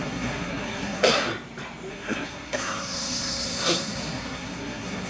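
Several short coughs and throat-clearing sounds picked up by a public-address microphone, the loudest about a second in. Under them runs a steady hum from the sound system.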